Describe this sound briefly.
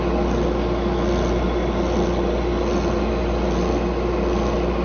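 Oscillating drum sander running steadily with a constant hum and whine, its abrasive sleeve sanding the edge of a curved wooden board.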